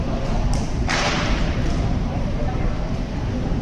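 A single sharp swish about a second in, like the snap of a loose tai chi uniform during a fast Chen-style movement, over the low steady murmur of a large sports hall.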